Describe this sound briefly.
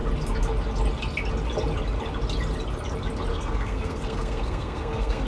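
Reef aquarium water circulating: steady trickling and splashing with many small drips, over a constant low hum.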